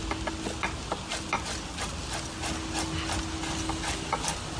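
Knife chopping grilled scallions on a cutting board: faint, irregular knocks of the blade striking the board.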